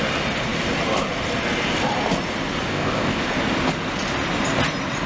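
MÁV M47 diesel-hydraulic shunting locomotive hauling Bzmot trailer cars past at low speed: a steady rumble of the running diesel with wheels clicking sharply over rail joints several times.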